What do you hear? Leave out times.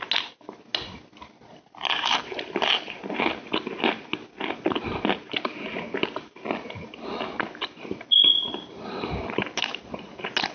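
Mouth crunching and chewing still-warm chunks of cornstarch: a dense run of irregular crisp crunches.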